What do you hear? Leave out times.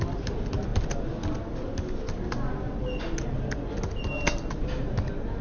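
Typing on a computer keyboard.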